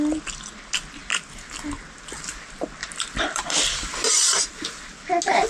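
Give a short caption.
A metal spoon clinking and scraping on a stainless steel plate as someone eats, in scattered sharp clicks with short slurping sounds.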